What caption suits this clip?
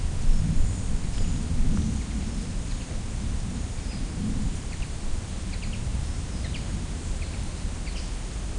Quiet Ambience (near forest area)
Recorded somewhere in Krippen, Germany - the surrounding area was very quiet and full of trees. Sometimes you can hear a bird chirping and something that seems like somebody doing some wood related activity.
quiet, field-recording, ambience